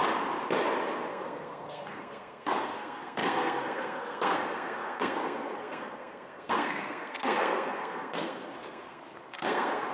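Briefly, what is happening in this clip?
Tennis rally in a large indoor hall.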